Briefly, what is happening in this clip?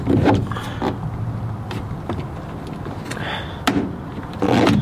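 Plastic pry tool working at a Ford Transit's plastic pillar trim, giving irregular clicks, knocks and scrapes as it levers at the panel's clips.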